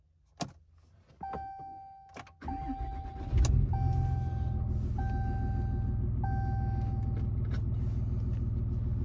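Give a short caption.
A couple of clicks.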